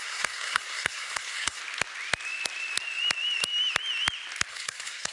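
Church congregation applauding, with many hands clapping. About two seconds in, someone gives a long, wavering, high whistle for about two seconds.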